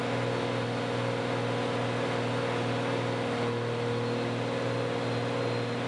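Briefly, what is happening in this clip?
Turbocharged 1.5JZ inline-six in a Nissan S13 240SX running on the dyno.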